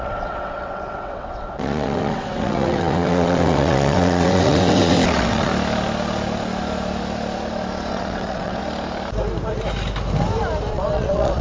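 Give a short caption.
Motor vehicle engines on a largely empty road. A low, steady engine hum gives way to a vehicle passing close.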